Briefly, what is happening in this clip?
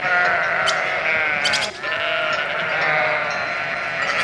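Flock of sheep bleating over one another, many calls at once without a break.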